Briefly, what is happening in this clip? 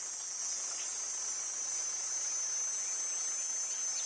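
Outdoor nature ambience.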